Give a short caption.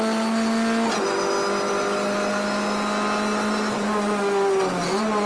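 Renault Clio 3 Cup's 2.0-litre four-cylinder engine heard from inside the cabin, revving up through the gears with sharp drops in pitch at each upshift.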